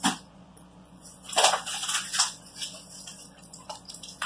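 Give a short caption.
Brown kraft-paper parcel wrapping crinkling and tearing as it is pulled open by hand.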